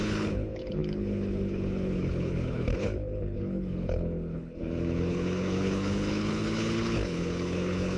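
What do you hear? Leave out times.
Porsche sports car engine and exhaust under hard acceleration. The pitch climbs through each gear and drops sharply at each quick upshift, over and over, with short lifts off the throttle in between.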